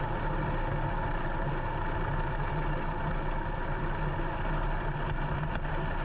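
Sprint car's V8 engine running steadily at low revs, heard from an onboard camera inside the cockpit, with no revving up or down.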